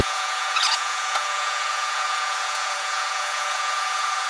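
A steady faint hum with a thin high tone running through it, and a few light knocks about a second in.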